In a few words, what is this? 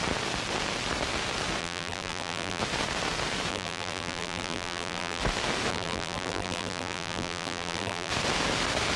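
noise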